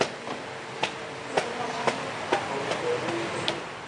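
A series of sharp taps or knocks, about two a second, some stronger than others.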